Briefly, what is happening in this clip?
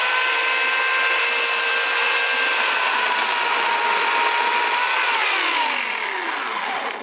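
Chicago Electric 14-inch electric chainsaw with a 1¾ hp motor, running at a steady high whine while cutting thick shrub branches. Its pitch sags as the chain bites into the wood.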